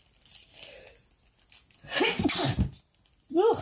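A woman sneezes once, loudly, a little over two seconds in, followed by a short voiced sound.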